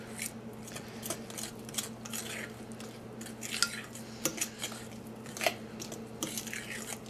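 A fork stirring thick pancake batter in a mixing bowl, clinking and scraping against the bowl's side in irregular strokes, several a second. A faint steady hum runs underneath.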